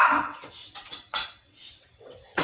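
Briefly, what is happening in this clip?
A spatula stirring thick tomato spaghetti sauce in a metal pan, giving a few short scrapes and knocks against the pan.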